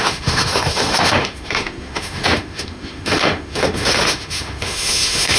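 Needle and two strands of cotton floss working through 14-count Aida cloth in cross stitching: an irregular string of short, faint scratchy pops and rasps as the needle pierces the fabric and the thread is drawn through.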